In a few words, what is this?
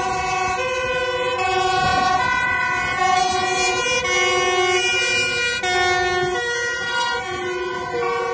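siren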